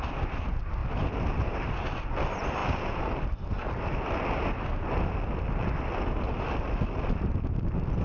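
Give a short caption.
Wind buffeting the microphone: a loud, steady rushing that rises and dips in short gusts.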